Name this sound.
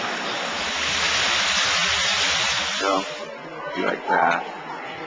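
waterfall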